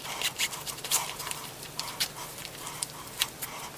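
Shoelaces being pulled tight and tied on a Nike Tiempo Legend IV leather soccer boot: a run of faint, short scratchy rustles, several a second, over a low steady hum.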